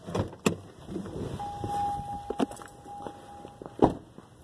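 A person getting out of a Chevrolet pickup's cab: rustling, handling noise and clicks, with a steady single-pitched tone for about two seconds starting about one and a half seconds in. About four seconds in, the tone stops and the truck door shuts with a sharp bang.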